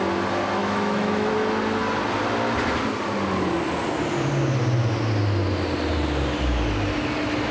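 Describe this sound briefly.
A 2005 Mazda 6 MPS's 2.3-litre turbocharged four-cylinder engine is doing a full-throttle power run on a chassis dynamometer, driving the rollers.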